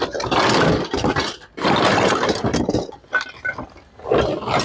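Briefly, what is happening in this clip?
Hands rummaging through a bin of mixed household goods: glass pot lids, metal utensils and hard plastic items clinking, scraping and clattering in repeated bursts.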